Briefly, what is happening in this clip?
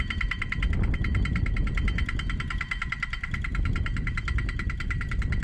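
Crawler-mounted hydraulic pile driver working steadily: its engine runs under load with a fast, even hammering rattle and a steady high whine.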